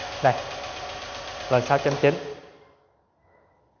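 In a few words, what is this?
starter motor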